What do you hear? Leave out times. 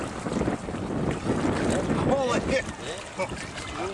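Water splashing and sloshing at the surface among nurse sharks crowding beside a boat.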